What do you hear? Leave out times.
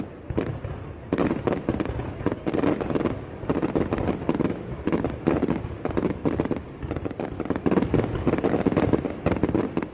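Fireworks display.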